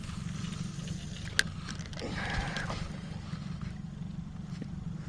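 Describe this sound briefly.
Boat motor running steadily with a low hum, and a few scattered clicks and knocks over it.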